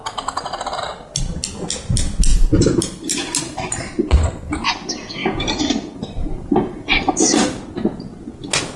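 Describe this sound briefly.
Irregular sharp clicks and taps close to the microphone, like keys or small hard objects being handled.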